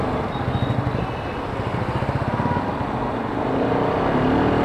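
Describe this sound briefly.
Bajaj Pulsar RS200's single-cylinder engine running at low revs with a steady pulsing beat as the bike creeps through slow traffic.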